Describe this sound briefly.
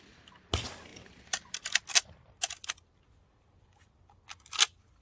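Shotgun shots during a dove hunt.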